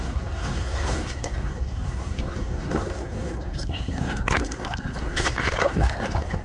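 Lake water sloshing and dripping as a wet mesh sling is lifted out of a floating carp cradle and the cradle is tipped into the water. A few sharper splashes come about four and a half to five and a half seconds in.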